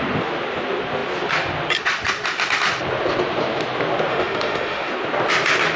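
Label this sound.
pin fastening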